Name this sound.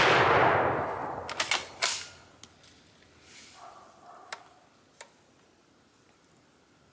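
rifle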